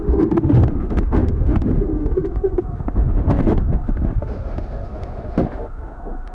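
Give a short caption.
Muffled underwater sound from a camera held below the sea surface while swimming: a loud, low churning of moving water with scattered sharp clicks and knocks, swelling and easing in stretches.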